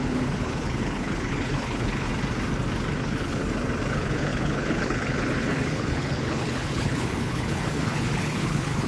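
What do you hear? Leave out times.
Motor vehicles running through floodwater.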